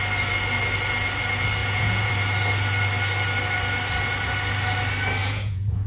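Four electric linear actuators raising a golf-cart roof: a steady motor whine with several fixed pitches, cutting off suddenly near the end as they stop.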